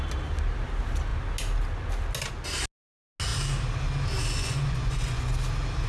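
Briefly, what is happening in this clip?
A steady low rumble in the background, with scattered small clicks and taps of hands and a screwdriver working the metal hinges of a laptop screen assembly.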